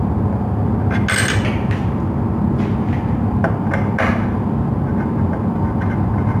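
A short scraping rustle as a brush sweeps metal chips off a steel vise and workpiece, then a few light metal clicks, the last the sharpest, as a threaded steel rod is set into a freshly tapped hole.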